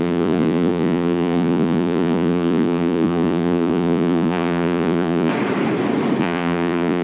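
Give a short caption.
Water churning and bubbling hard in the stainless steel tank of a QX-22 bubble washing machine as air is blown up through it to wash jujubes: a steady, even rushing noise.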